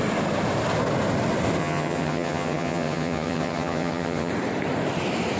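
Surf breaking and washing up a sandy beach, a steady rush of small waves.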